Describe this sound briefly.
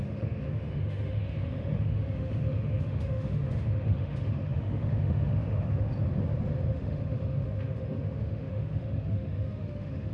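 Tram running between stops, heard from inside the car: a steady low rumble of wheels on rails with a steady hum above it and a few light clicks.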